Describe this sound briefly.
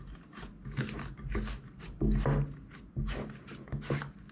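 Red slime being squeezed and kneaded by hand in a clear container.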